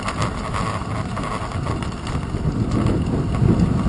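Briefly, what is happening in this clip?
Wind buffeting a bicycle's handlebar-mounted GoPro while riding, mixed with the rumble of the tyres on wet pavement.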